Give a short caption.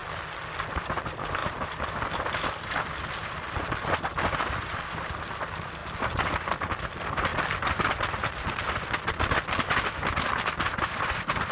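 Small skiff running across open water: a steady rush of wind buffeting the microphone and water along the hull, over the low drone of the boat's motor.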